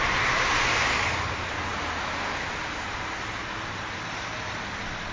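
Road traffic noise, louder for the first second and a half, then a steady hiss and hum.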